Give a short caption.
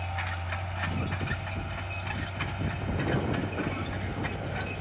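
Heavy diesel earthmoving machinery working dirt: a steady low engine drone with continual clanking and rattling.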